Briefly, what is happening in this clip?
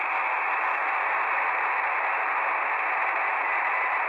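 Shortwave receiver audio in lower sideband on the 40-metre amateur band: steady static hiss.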